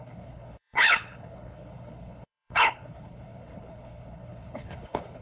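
Puppy barking twice, two short high barks falling in pitch, a little under two seconds apart.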